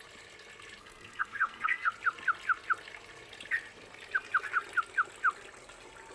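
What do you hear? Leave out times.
A steady hiss.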